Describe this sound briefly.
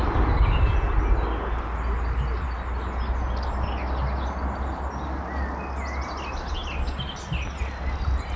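Small birds chirping and trilling in the countryside, over a steady low rumble of wind on the microphone.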